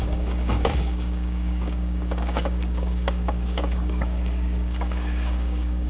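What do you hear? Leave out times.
Light rubbing, scratching and scattered clicks as hands and a sleeve work a new serpentine belt around the accessory-drive pulleys, with the engine off. Under it runs a steady low electrical hum.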